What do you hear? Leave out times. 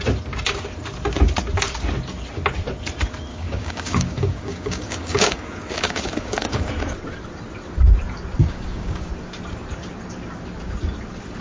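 Light scattered taps and clicks of cats' paws and claws moving on wooden shelves and floor.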